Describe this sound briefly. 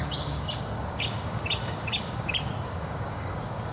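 Small songbirds chirping: a quick run of brief high calls, a pause.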